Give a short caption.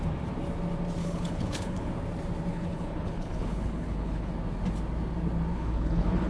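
Mercedes-Benz Citaro C2 city bus engine running.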